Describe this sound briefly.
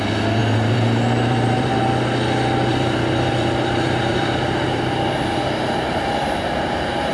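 Engine noise on an airport apron during an aircraft pushback.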